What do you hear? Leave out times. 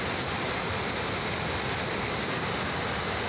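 Small waterfall cascading over rocks, a steady, even rushing of water.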